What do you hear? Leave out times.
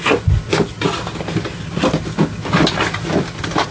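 Toy packaging being handled: a cardboard box and a clear plastic blister tray tapped, slid and clicked, with scattered sharp clicks throughout.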